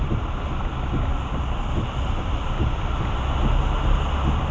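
Road noise inside a car driving on a rain-soaked freeway: steady rumble and tyre hiss on the wet road, with raindrops ticking irregularly on the windshield.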